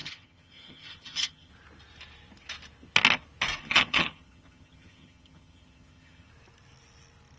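A fishing reel clicking in a few short rattling bursts, loudest about two and a half to three and a half seconds in, while a hooked trout is played beside the boat; a steady low hum sits underneath.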